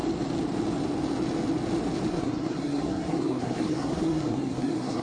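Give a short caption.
Steady cabin noise inside a Boeing 737-500 in flight: its CFM56-3 turbofan engines and the airflow over the fuselage, heard from a window seat over the wing as an unchanging low hum with hiss.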